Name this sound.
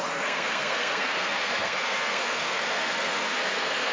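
creek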